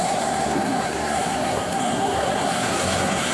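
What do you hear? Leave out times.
Highway traffic going by.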